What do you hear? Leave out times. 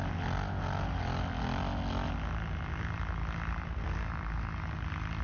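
ATV (quad bike) engine running.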